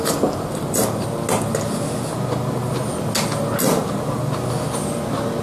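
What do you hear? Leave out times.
Chopsticks clicking against a ceramic rice bowl while eating: about half a dozen short, sharp clicks spread out.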